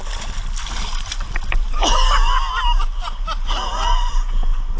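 A hooked brown trout thrashing and splashing in shallow river water as it is brought into a landing net, with many short, sharp splashes. A steady low rumble sits under it, from water and wind on a microphone held at the surface.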